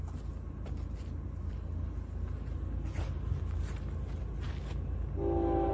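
Low steady rumble, then a freight locomotive's air horn sounds a loud steady chord of several notes, starting about five seconds in.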